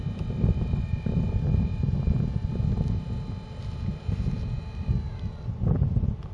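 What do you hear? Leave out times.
Wind buffeting the microphone.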